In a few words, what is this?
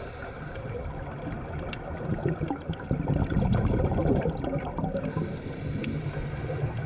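scuba bubbles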